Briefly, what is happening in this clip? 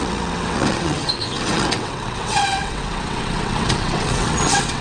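Mack LE garbage truck's diesel engine revving up and down repeatedly to drive the hydraulics of its Amrep automated side-loader arm as it grips, lifts and dumps recycling carts, with clanks of the carts and arm.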